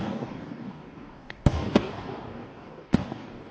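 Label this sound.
fireworks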